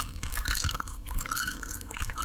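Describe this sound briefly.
Close-miked chewing of grilled dried filefish fillet: irregular, crisp crunching and wet mouth sounds, with pieces bitten off between chews.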